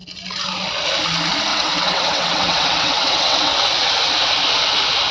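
Jaggery pitha batter frying in hot oil in an aluminium kadai, sizzling hard. The sizzle builds up about half a second in and then holds steady.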